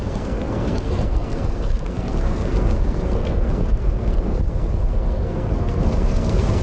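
Strong wind buffeting the microphone: a gusty low rumble that rises and falls unevenly throughout.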